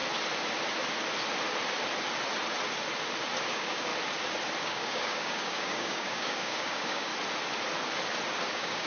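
Calm, steady rain falling: an even hiss of rainfall, with now and then a faint tick of a single drop.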